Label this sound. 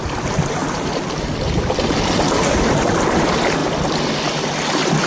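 wind and waves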